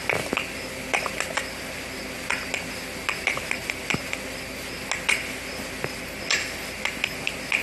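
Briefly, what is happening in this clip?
Irregular sharp clicks and ticks, a few dozen of them at uneven spacing, over a faint steady hum.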